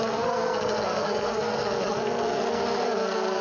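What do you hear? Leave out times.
The four DYS BE1806 2300KV brushless motors and HQ 5040 propellers of a 250-size FPV racing quadcopter, heard from its onboard camera, making a steady buzzing whine.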